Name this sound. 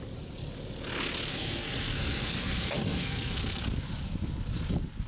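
light aircraft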